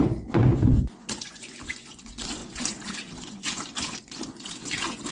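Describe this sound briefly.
Heavy cast-iron hand-press frame knocked and shifted about in a plastic tub.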